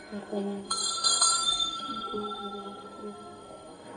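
Altar bell rung at the consecration of the Mass, marking the elevation of the host: struck about a second in, with a second strike just after, then a high metallic ringing that slowly fades. Faint voices murmur underneath.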